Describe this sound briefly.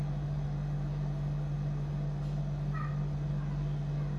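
A steady low hum.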